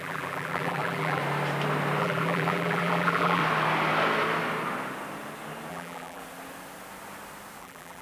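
Car engine and tyres as the car pulls away and drives off, growing louder for the first few seconds and then fading out, the engine note rising slightly as it goes.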